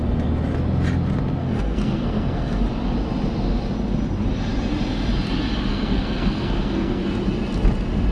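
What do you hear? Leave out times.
Vehicle engine and road noise heard from inside the cab while driving slowly, a steady low rumble.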